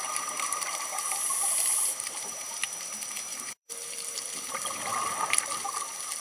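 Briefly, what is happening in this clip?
Scuba diver's regulator breathing heard underwater.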